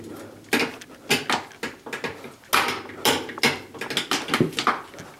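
Metal linkages on a Polaris Sportsman 500 ATV being worked back and forth by hand, giving a run of irregular sharp clicks and clunks, several a second. The linkages are newly hooked up after an engine swap and still need adjusting.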